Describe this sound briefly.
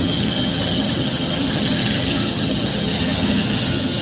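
Boeing 777-300ER's GE90 turbofan engines running at taxi power as the airliner rolls slowly past: a steady rush of jet noise with a faint high whine.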